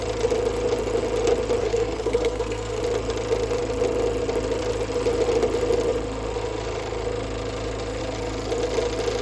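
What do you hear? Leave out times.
Wood lathe running with a steady hum while the motorised cutting head of a Sorby RS-3000 ornamental turning device is advanced into the spinning dry wood, cutting a decorative pattern.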